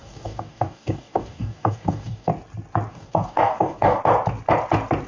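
Wooden spatula scraping and knocking against a metal frying pan, stirring a thick walnut-and-liver paste: a run of short strokes that gets louder and quicker about halfway through.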